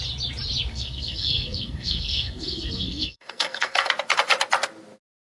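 Small birds chirping rapidly over a low outdoor rumble for about three seconds. After a sudden cut comes a quick run of about a dozen sharp clicks, like typing keys, then silence.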